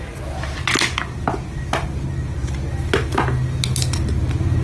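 Irregular sharp clicks and light knocks of a spinning fishing reel being handled, about ten in all, the loudest about a second in, over a steady low hum.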